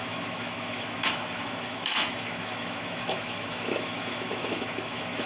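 Kitchen utensils and containers clinking and knocking against the stainless pot and countertop while seasoning is added: a few sharp clinks, the loudest about two seconds in, then a few light taps, over a steady low hum.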